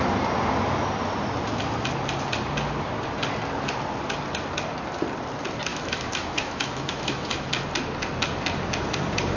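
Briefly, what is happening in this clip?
City street ambience: the rumble of passing traffic swells and fades.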